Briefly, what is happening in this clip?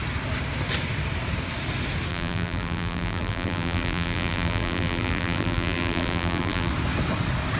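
Road traffic going by: motor scooters and cars make a steady low rumble, with a few faint clicks.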